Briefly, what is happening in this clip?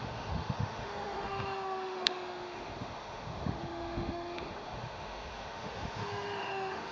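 Electric motor and propeller of an E-flite Carbon-Z model plane flying overhead: a steady whine that glides up and down in pitch as the plane manoeuvres and passes.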